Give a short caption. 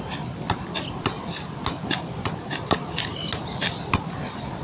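A football being juggled.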